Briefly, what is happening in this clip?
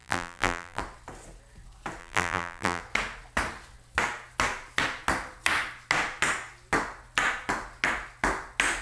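A toddler walking in hard shoes.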